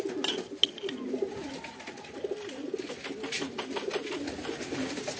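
Homing pigeons cooing, several low wavering coos overlapping. Faint scraping ticks of a metal spoon working feed through a wire-mesh sieve.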